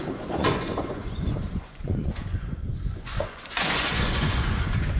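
Metal hog-trap panels and livestock trailer rattling and knocking as feral hogs are loaded, with irregular knocks and a louder stretch of rattling from about four seconds in.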